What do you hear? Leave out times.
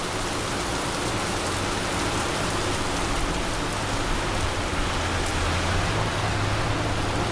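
Heavy rain pouring onto pavement and standing water, a loud steady hiss.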